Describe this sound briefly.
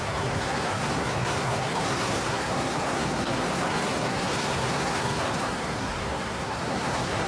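Heavy rain pouring steadily.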